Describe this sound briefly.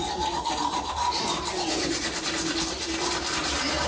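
Teeth being brushed with a manual toothbrush.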